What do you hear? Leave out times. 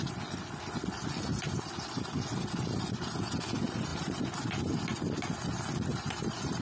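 A plastic ladle stirring a thick meat-and-herb curry in a pot, with a few sharp clicks as it knocks against the pot, over a steady low rumble.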